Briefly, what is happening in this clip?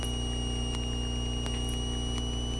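Steady drone of a light single-engine airplane's engine and propeller inside the cockpit.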